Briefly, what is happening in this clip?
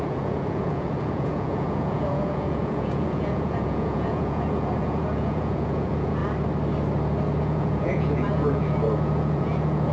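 Interior of a New Flyer XN60 articulated natural-gas bus cruising at road speed: a steady engine and drivetrain drone under tyre and road noise.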